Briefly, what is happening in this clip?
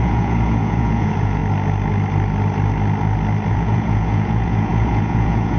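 A 1978 Fiat 480 tractor's three-cylinder diesel running steadily under load, driving a wheat thresher through its PTO, with the thresher's drum and fan whirring along.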